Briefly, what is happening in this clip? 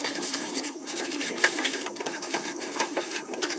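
Scattered light clicks, taps and knocks at irregular moments, the sound of household objects being handled and set down while cleaning, over a faint steady hum.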